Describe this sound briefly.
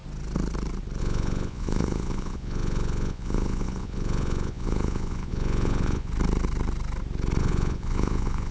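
Domestic cat purring.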